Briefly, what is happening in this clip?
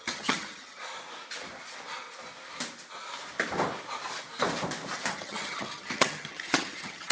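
Irregular dull thuds and slaps of boxing gloves and feet during a sparring exchange in the ring, with hard breathing between them.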